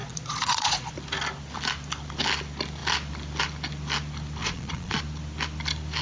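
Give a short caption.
Close-miked chewing with crisp crunches and small mouth clicks, as crisp raw vegetables are bitten and eaten. A few crunches stand out louder.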